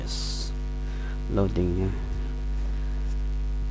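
Steady electrical mains hum, a low buzz with a ladder of evenly spaced overtones, carried on the microphone recording. There is a brief hiss near the start and a short wordless vocal sound about halfway through.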